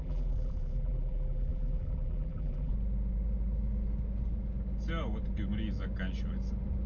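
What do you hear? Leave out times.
Scania S500 truck's V8 diesel engine running under way at road speed, a loud steady low drone whose tone shifts a few times as the load and speed change.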